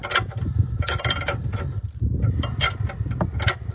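Ratchet spanner clicking in short runs as it turns the nut on a bush-press draw bolt, pulling a new rear upper suspension bush into a Range Rover L322's rear arm. Clusters of metallic clicks come about every second.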